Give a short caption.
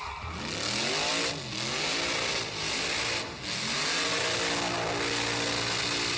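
Engine revving hard in a tyre-smoking burnout. The pitch rises and falls several times.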